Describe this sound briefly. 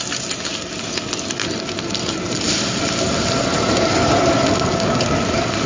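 Egg and parathas sizzling in oil on a large flat iron griddle, with a metal spatula scraping and tapping on the iron.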